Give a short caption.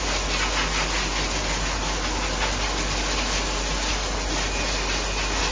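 Pet blow dryer blowing a loud, steady stream of air over a wet dog's coat, with a motor hum underneath.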